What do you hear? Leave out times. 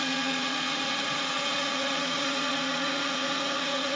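Handheld heat gun switched on with a click, its fan motor winding up to a steady whine over a rush of blown air.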